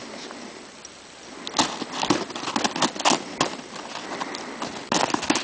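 Footsteps crunching in snow: irregular crunches that start about one and a half seconds in, come in clusters, and pick up again near the end.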